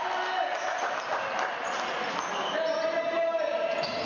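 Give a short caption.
Basketball bouncing on a hardwood gym floor during play, with players' and spectators' voices echoing through the hall.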